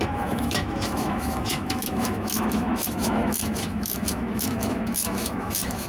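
Ratchet wrench on a socket extension clicking as it is worked back and forth to tighten a bumper mounting bolt: a run of sharp ticks, roughly four a second and unevenly spaced.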